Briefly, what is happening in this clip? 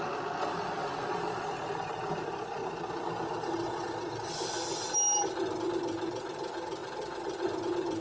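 Sound decoder in a model Leyland-engined first-generation diesel multiple unit playing its diesel engine sound as the railcar pulls away, a steady drone.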